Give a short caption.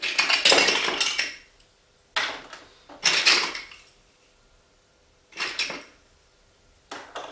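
Hard plastic Duplo blocks of a marble run clattering and clicking as they are handled, in more than a dozen short bursts with quiet gaps between.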